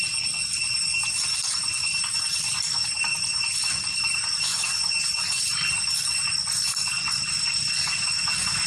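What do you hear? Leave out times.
Steady, high-pitched insect trilling, one held tone with fainter overtones above it, with scattered light clicks and rustles.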